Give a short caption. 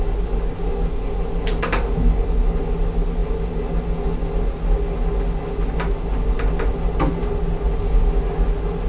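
Hydraulic elevator car in motion: a steady low rumble and hum inside the cabin, with a few brief clicks along the way, as the car travels down to the ground floor.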